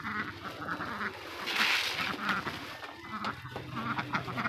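A flock of domestic ducks quacking repeatedly, many short calls overlapping. The birds are coming to a freshly filled grain feeder.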